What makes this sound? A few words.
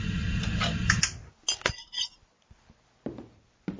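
water tap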